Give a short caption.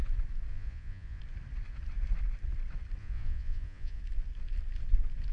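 Bicycle riding along a path: wind buffeting the microphone as a steady low rumble.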